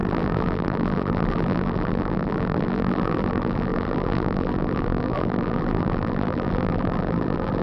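Inside an electric trolley car running along the track: a loud, steady rumble of the wheels on the rails and the car's running gear.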